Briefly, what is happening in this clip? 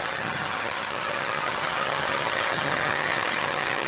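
Electric toy trains running on the track.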